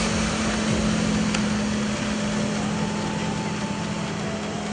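Inboard engine of a slalom tow boat running at a steady pull speed, a constant hum, as the boat passes.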